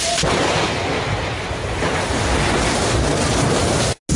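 Heavy rain with wind buffeting the microphone. About half a second in, a sudden loud thunderclap from a close lightning strike breaks in and rolls on as a low rumble.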